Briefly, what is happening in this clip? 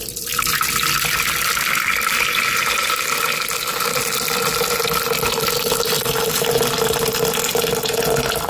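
Hot water poured from a stainless steel kettle into an empty nonstick pot.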